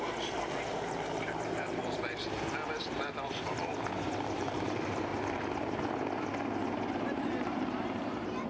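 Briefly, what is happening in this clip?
Mil Mi-24 Hind attack helicopter flying a display pass, its twin Isotov TV3-117 turboshaft engines and main rotor running steadily and loudly.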